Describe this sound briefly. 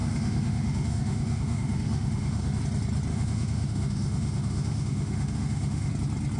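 Loud, steady low rumble of classic car engines rolling past.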